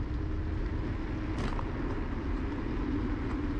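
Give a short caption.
Electric scooter riding along a street: steady wind and road rumble on the handlebar-mounted microphone.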